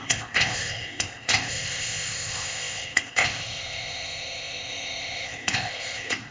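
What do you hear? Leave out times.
Electric hydraulic pump motor of a Central Hydraulics 6000 lb scissor lift running in spurts as it raises a full-size pickup. It runs as a steady hum, switched on and off repeatedly.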